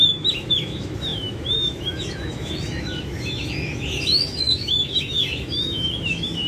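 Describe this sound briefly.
Caged songbirds chirping and twittering in quick, overlapping bursts, over a steady low background rumble.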